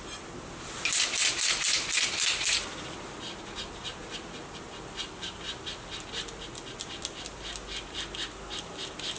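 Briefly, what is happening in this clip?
Paint marker being shaken.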